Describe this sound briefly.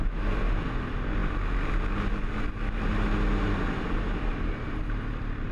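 ATV engine running under way, its revs rising and falling again and again, with heavy wind rumble on the microphone and rattling over rough ground.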